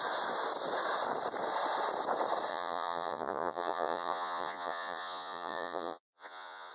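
Container freight wagons rolling past on the rails: a steady, loud rolling noise of wheels on track with light clatter. It cuts off suddenly about five and a half seconds in, and a much quieter steady noise follows.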